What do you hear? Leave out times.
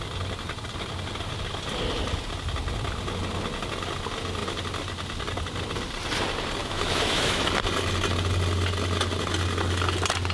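Jetting alcohol stove burning steadily with a low, even rumble.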